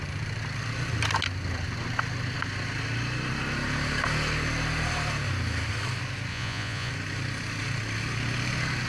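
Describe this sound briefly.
Quad ATV engine running while riding a muddy forest trail, its pitch rising and falling with the throttle. Several sharp knocks over the engine.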